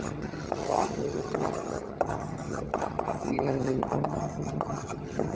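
Chalk writing on a blackboard: a quick, irregular run of short taps and brief scrapes as the letters and an arrow are drawn.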